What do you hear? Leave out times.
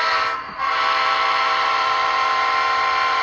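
Horn of a sound-equipped model locomotive blown in five blasts.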